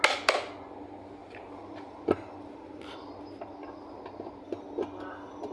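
Handling sounds at a plastic washing-machine pulsator: two sharp clicks close together near the start, one knock about halfway through, and faint ticks between them, as hands and a screwdriver work at the loosened pulsator.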